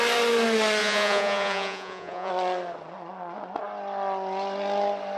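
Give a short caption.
Tuned Mitsubishi Lancer Evolution's turbocharged 4G63 four-cylinder engine at full throttle on a hillclimb. The engine note climbs in pitch through each gear and drops at every shift and every lift for the corners.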